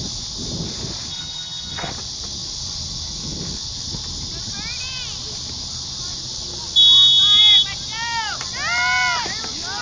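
Referee's whistle blown once, a single shrill blast of just under a second about seven seconds in, signalling play to start, with shouted calls from players and spectators before and after it.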